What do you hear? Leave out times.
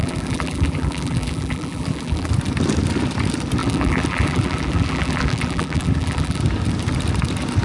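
Bicycles rolling along a gravel path: a steady low rumble of tyres on the loose surface.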